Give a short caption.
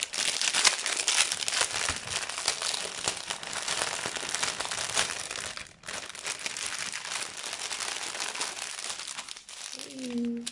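Clear plastic packaging crinkling and crackling as hands handle it and pull it open, with a couple of brief pauses.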